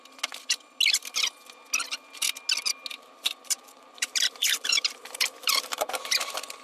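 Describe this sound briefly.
Irregular sharp clicks, taps and scrapes of small hard objects being handled, in clusters, over a faint steady tone.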